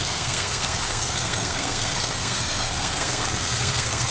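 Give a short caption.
Spiced onion and yogurt masala sizzling steadily in a nonstick pan as boiled eggs are stirred through it with a wooden spatula, with a steady low hum underneath.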